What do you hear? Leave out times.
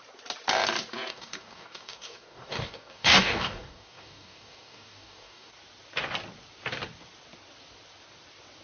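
Irregular rustles and knocks of a person moving about in a bamboo-pole and tree-root shelter, coming in scattered bunches.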